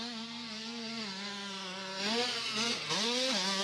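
Dirt bike engine at a steady pitch, then revving up and down a couple of seconds in and held high and louder near the end as the bike runs the motocross track.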